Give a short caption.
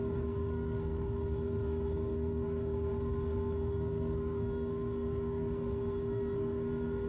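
Boeing 737-700's CFM56 jet engines at climb power heard from inside the cabin during the initial climb after takeoff: a steady, loud drone with several held humming tones over a low rumble.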